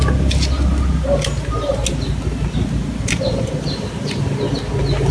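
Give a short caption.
Small pruning shears snipping the leaves and twigs of a red-bud banyan bonsai, giving sharp clicks at irregular intervals, a dozen or more in all.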